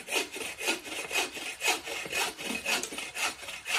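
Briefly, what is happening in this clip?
Hand saw cutting through dry hard maple.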